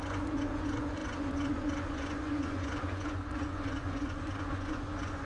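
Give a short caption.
WALLKE X3 Pro eBike riding on a paved trail.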